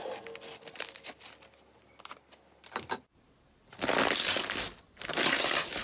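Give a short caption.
Slime being worked by hand: loud crackling squelches.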